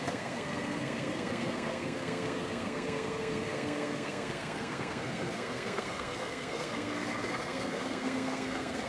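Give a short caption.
Small rocky forest stream rushing steadily over low cascades.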